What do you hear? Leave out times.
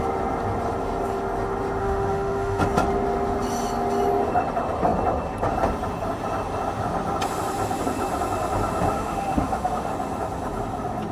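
Hankai Tramway Type 351 tram running, its nose-suspended traction motors whining in several steady tones over the rumble of the wheels, with clicks from the rail joints.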